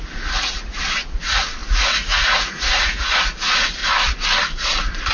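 A brush scrubbing white coating onto the rough plastered surface of a stove, in quick back-and-forth strokes, about four a second.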